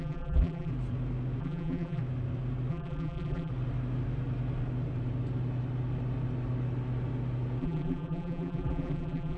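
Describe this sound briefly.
Kubota M6040 tractor's diesel engine running steadily at a constant speed, a deep even drone.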